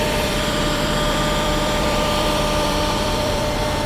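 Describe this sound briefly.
Diesel engine of a mobile crane running steadily while the crane lifts a sailboat in its slings.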